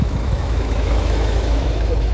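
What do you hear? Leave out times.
A Hyundai SUV driving slowly past at close range.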